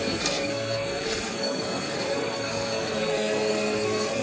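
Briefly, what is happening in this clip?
Vacmaster bagless upright vacuum cleaner running on a thick rug. Its motor tone shifts as it is pushed back and forth, with scattered crunchy clicks of debris being sucked up.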